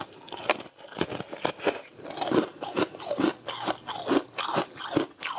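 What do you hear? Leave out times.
Close-up crunching and chewing as a person bites into and chews a crisp, thin pastry sheet.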